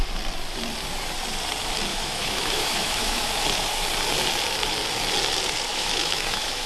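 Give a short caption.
Garden-hose foam gun spraying soapy foam onto a car: a steady hiss of spray.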